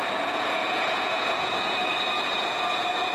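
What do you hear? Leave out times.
Dublin Luas tram running on street rails.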